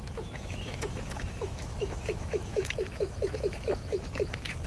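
Close-up chewing and lip-smacking with wet clicks, and a run of short pitched squeaks repeating about four times a second through the middle.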